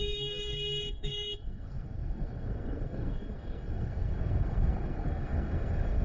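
A vehicle horn beeps in a quick run of short toots, then two longer blasts, and stops about a second in. After that, steady wind and traffic rumble on the microphone of a moving motorbike.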